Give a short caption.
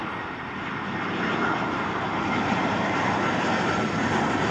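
Airbus A320-family jet airliner on final approach with gear down, passing by.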